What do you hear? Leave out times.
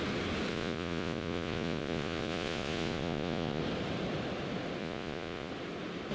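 Sea surf breaking against a rocky shore.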